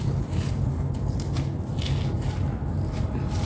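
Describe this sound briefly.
Hands crumbling and scooping a damp, hardened sand-and-cement mix: gritty crackles as the lumps break and the grit pours.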